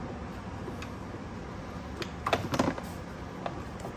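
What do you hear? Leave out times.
Scattered light clicks and taps of a hand tool against plastic parts and clamps, as a hose and clip are worked loose in an engine bay.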